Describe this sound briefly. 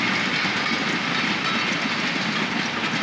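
A steam-hauled goods train's wagons rolling past, their wheels clicking over the rail joints, with the exhaust of the Bulleid light pacific at its head carrying on ahead.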